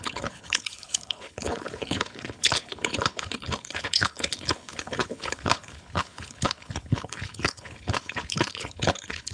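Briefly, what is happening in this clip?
Close-miked chewing of raw spoon worm (gaebul): a long run of rapid, crisp crunching chews.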